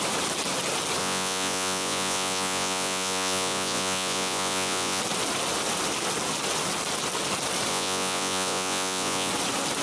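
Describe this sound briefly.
Heavy rain falling steadily, an even hiss of many drops.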